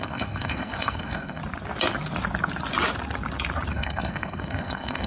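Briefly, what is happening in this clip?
Chicken drumsticks bubbling in their cooking liquid in an electric skillet, with wooden chopsticks clicking and scraping against the pan as the pieces are stirred and turned.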